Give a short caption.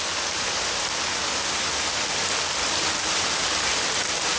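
Baby sleep comforter's small speaker playing its recorded rain sound.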